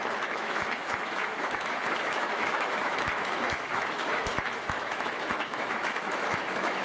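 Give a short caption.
A large auditorium audience applauding: dense, even clapping that holds at a steady level throughout, the closing applause for a lecture.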